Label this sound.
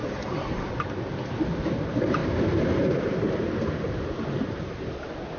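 ocean waves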